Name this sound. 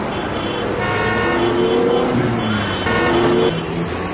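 car horn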